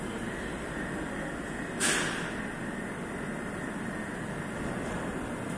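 Moscow metro train standing at the platform with its doors open: a steady hum of the train and station, broken about two seconds in by one sudden, loud hiss that fades within half a second.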